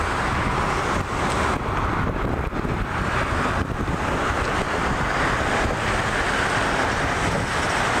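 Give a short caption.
Steady road traffic noise from a multi-lane expressway below, an even wash of tyres and engines with a low rumble and no single passing vehicle standing out.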